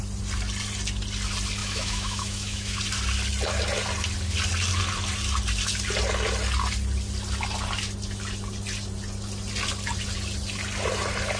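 A stream of water splashing into a concrete drain gully and over the mouth of a drain pipe fitted with a rat non-return valve, rinsing it out. The splashing swells and fades unevenly.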